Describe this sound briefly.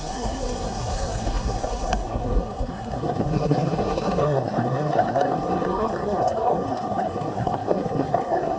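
Underwater sound picked up through a dive camera's housing: a steady low rush of water, broken by a few bouts of higher hissing and bubbling from a diver's scuba regulator.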